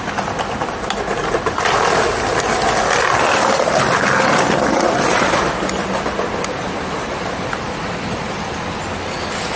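Street noise heard from a moving e-bike: passing city traffic with a rushing noise that grows louder from about two to six seconds in, then settles to a steady hum.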